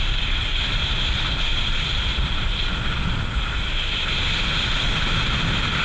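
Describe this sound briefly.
Wind rushing over the microphone of a camera on a moving motorcycle, with the bike's engine and road noise running underneath at a steady cruising speed.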